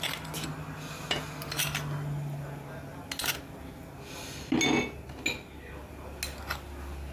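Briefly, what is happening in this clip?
A metal spoon clinking and tapping against a stainless steel pressure-cooker pot and small spice bowls as spices are added over chicken: about fifteen sharp, irregular clinks.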